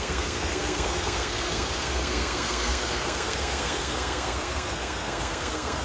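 Rainwater runoff pouring through a curbside storm drain grate in heavy rain: a steady rushing of water with a low rumble underneath.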